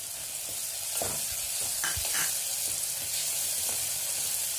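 Sliced onions and green chillies sizzling in hot oil in an aluminium pressure cooker, stirred with a wooden spatula that clicks against the pot now and then. The sizzle grows louder about a second in.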